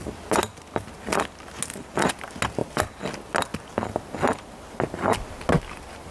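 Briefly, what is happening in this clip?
Hatchet blows on a wooden pole.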